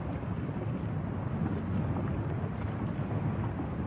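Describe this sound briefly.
Wind buffeting the microphone: a steady low noise.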